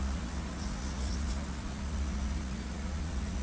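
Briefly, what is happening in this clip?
Hand embroidery: a needle and embroidery floss are pulled again and again through fabric held taut in a hoop, giving soft rubbing swishes with a few faint needle ticks, over a steady low rumble.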